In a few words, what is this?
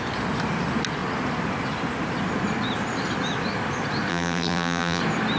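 birds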